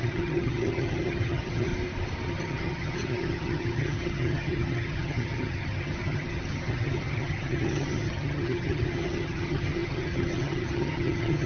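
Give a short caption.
Cabin noise of a Boeing 787 Dreamliner taxiing after landing: a steady low rumble with a faint hum that comes and goes.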